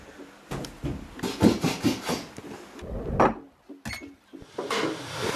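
Kitchen handling sounds while tea is made: a string of knocks, clicks and clatters of cupboard doors, a mug and crockery. A hiss rises near the end.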